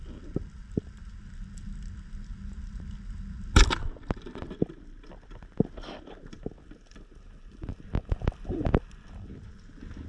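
Underwater, a band speargun fires with one sharp crack about halfway through, followed by scattered clicks and knocks, over a steady low underwater rumble.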